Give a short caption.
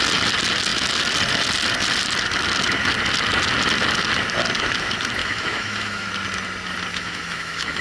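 Motorcycle engine running under way, with steady wind and road noise on the bike-mounted microphone. The engine's pitch rises gently several times as the bike accelerates.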